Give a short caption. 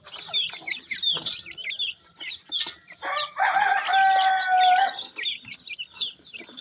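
Francolin chicks peeping.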